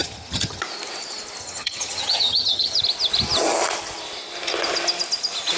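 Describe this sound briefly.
Small birds singing short trills of quick high chirps, over scattered clicks and rustles of someone moving about.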